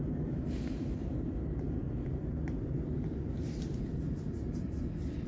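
Steady low rumble of diesel school bus engines running, heard from inside a vehicle, with a faint hiss joining higher up about three and a half seconds in.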